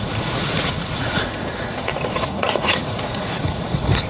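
Handling noise from a handheld action camera: a few sharp clicks and knocks about two to three seconds in, the loudest near the end of that run, over a steady outdoor hiss.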